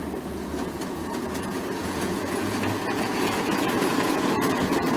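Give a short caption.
O gauge three-rail model train running: a steady whirring rumble of its electric motor and wheels on the track.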